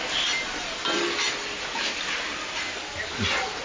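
Banana slices frying in hot oil in a wok: a faint, steady sizzle, with a few light clicks of the metal strainer spoon.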